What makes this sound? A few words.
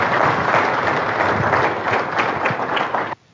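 applause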